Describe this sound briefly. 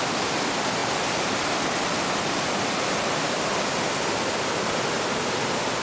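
A mountain stream rushing and splashing over rocks at a road ford: a steady, unbroken rush of water.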